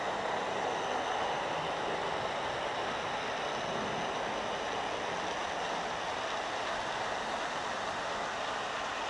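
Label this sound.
model train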